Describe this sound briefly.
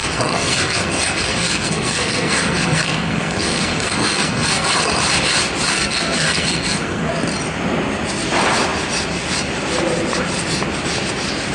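A steel moulder's trowel scraping over rammed moulding sand in many short, repeated strokes, levelling and smoothing the top face of the sand mould.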